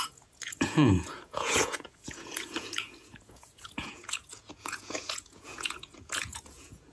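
A person chewing a mouthful of instant noodle soup, with soft wet mouth sounds and small clicks. One short falling sound stands out about half a second in.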